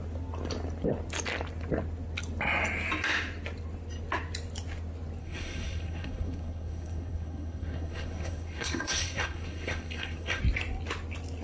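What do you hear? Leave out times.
Close-up eating sounds: chewing, with a metal spoon clicking and scraping against a ceramic plate at irregular moments, over a steady low hum.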